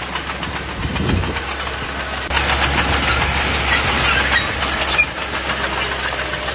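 Bulldozer's diesel engine running steadily with the clicking clatter of its steel tracks, growing louder for about two seconds starting about two and a half seconds in.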